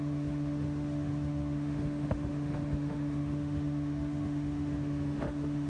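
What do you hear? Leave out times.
Motorboat engine running steadily at towing speed, a constant, even drone, with wind and water noise on the microphone.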